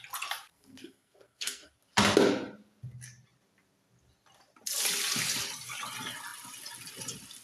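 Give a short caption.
Water sloshing and splashing as hands rub soaked beans in a plastic bowl in a stainless steel sink, loosening their skins.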